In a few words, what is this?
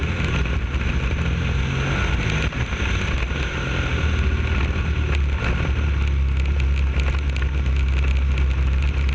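motorcycle engine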